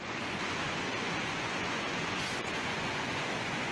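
Steady rushing of a swollen, muddy river in flood.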